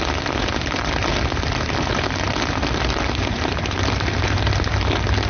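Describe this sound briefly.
Steady rain falling, a dense even patter of drops.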